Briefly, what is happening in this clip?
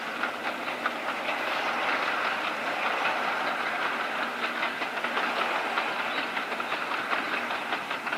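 Class 47 diesel locomotive and its coaches passing: a steady running rumble with the clickety-clack of wheels over rail joints.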